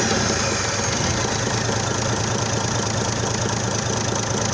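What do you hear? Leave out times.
International Harvester turbocharged diesel engine running, with a steady high turbocharger whine from the open compressor inlet.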